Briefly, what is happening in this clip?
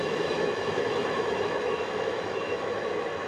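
Container freight train's wagons rolling past on the rails, the wheel and rail noise fading gradually as the tail of the train draws away.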